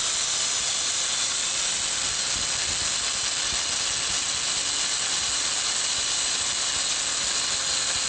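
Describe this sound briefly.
Handheld electric marble and tile cutter with a stone-cutting blade running under load as it cuts a long straight line through a stone slab, water fed onto the blade. A steady, loud, high-pitched whine with no breaks.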